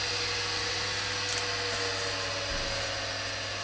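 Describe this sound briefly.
Bench polishing machine running with its cloth buffing wheel spinning free, a steady motor hum and whine.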